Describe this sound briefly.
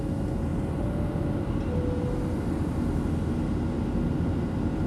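Boeing 737-700's CFM56-7B jet engines and rushing airflow heard inside the cabin: a steady, even low-pitched noise with a faint steady hum running through it.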